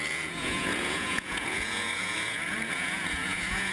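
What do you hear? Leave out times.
KTM 105 XC two-stroke motocross engine racing hard, its pitch rising and falling as the rider revs and shifts.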